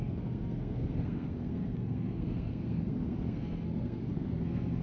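Motorcycle engines idling steadily, a continuous low rumble.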